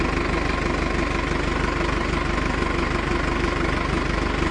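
Mahindra Arjun Ultra-1 555 DI tractor's four-cylinder diesel engine running steadily at a constant low speed, with no revving.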